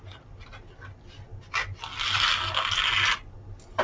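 Gimp trim cord being pulled through a hole in a lamp shade's edge while it is laced to the top ring: a rasping drag lasting about a second and a half, midway through. Light handling clicks come before it and a sharper click near the end.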